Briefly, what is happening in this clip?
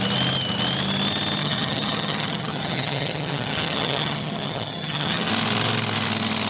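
Engines of modified pulling vehicles running at the pulling track. A high, steady whine sits above the engine note.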